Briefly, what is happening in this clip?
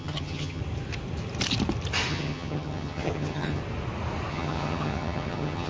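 A pile of wet, freshly caught climbing perch being shifted by hand in a container: scattered knocks and rustles.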